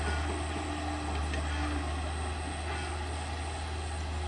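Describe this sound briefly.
Tracked excavator's diesel engine running steadily under working load as the boom and bucket swing.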